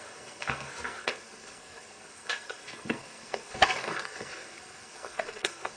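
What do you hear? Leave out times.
Irregular clicks and light knocks from handling a camera and laptop on a desk, a dozen or so at uneven intervals.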